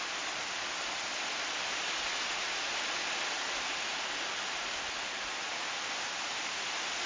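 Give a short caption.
Steady rain hiss during a thunderstorm.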